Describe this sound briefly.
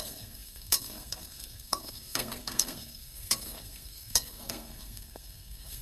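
Spiced potato pieces for aloo dum sizzling as they fry in oil in a metal karahi, stirred with a metal spatula that knocks and scrapes against the pan at irregular intervals.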